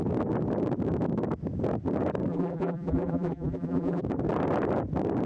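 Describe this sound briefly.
Heavy wind buffeting the microphone throughout. Dogs are heard over it at times, barking and yipping.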